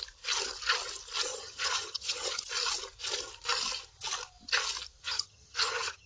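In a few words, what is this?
hand milking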